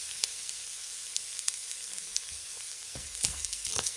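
Beaten egg and oysters sizzling in hot oil in a nonstick frying pan as the egg is poured in: a steady hiss with scattered crackles and pops. A few soft low knocks come near the end.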